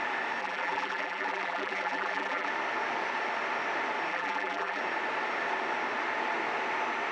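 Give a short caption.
A hall full of circular looms weaving polypropylene bag fabric, running together: a loud, steady mechanical din with a constant high whine.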